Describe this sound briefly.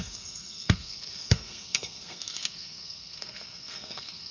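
Blade chopping at bamboo.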